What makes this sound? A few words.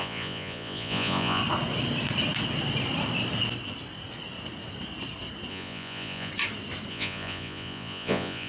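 insect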